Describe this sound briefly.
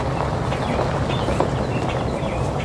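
Steady noise of road traffic, the tyre and engine noise of vehicles passing on the road, with a few faint ticks.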